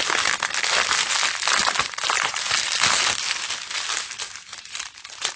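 Clear plastic bag crinkling as it is handled, a dense, irregular crackle of thin packaging with rhinestone packets inside.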